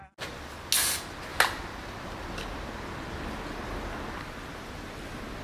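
A beer can being opened: a short hiss about a second in, followed by a sharp click, over a steady low background hiss.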